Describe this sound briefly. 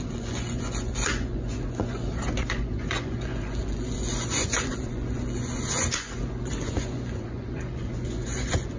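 Kitchen knife slicing peeled Granny Smith apple on a plastic cutting board.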